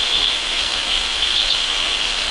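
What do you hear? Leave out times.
Outdoor pond ambience: a steady high-pitched chorus with short chirps scattered over it.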